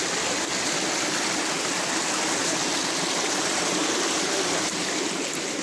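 Small shallow brook running fast over a rocky bed, a steady rush of water.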